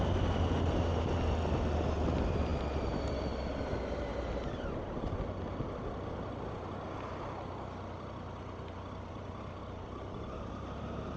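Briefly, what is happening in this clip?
Motorcycle engine pulling away and accelerating.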